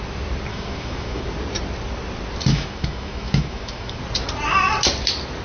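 Titanium butterfly (balisong-style) utility knife, with no blade fitted, being flipped by hand: scattered light clicks of the handles and pivot, one or two at a time, the loudest pair about five seconds in.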